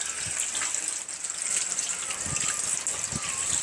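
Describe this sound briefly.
Water running from a garden hose held in a small child's hands: a steady gush, with scattered soft knocks as the hose is handled.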